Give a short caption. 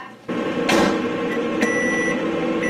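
Microwave oven.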